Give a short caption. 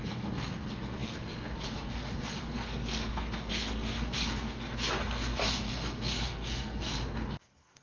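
A flat mop head with a corgi puppy clinging to it, dragged across a hardwood floor: steady rubbing and scraping with frequent short scuffs.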